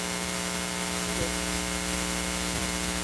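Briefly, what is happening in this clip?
Steady electrical mains hum, a buzz with many even overtones, with no game sound standing out.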